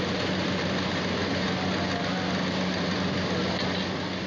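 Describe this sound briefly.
Steady mechanical hum with a constant low drone, like a motor or fan running.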